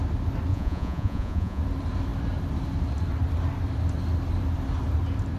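Double-decker bus cruising on the open road, heard from inside the upper deck: its engine and the road noise make a steady low drone with a constant hum.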